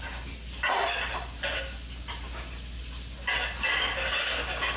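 Cookware and metal utensils clattering: one sharp clank about a second in, a lighter knock soon after, then a run of rattling knocks near the end.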